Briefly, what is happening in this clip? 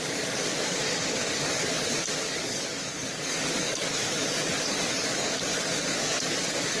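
Steady rushing of a stream.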